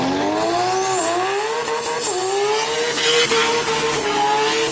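Mazda RX-7 drag car doing a burnout: the engine is held at high revs, its pitch climbing in steps, with a steady high squeal from the spinning rear tires. The revs fall away near the end.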